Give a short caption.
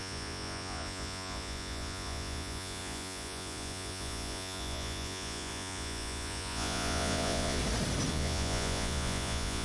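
Mobile crane's diesel engine running steadily with a low drone while hoisting a precast concrete box segment.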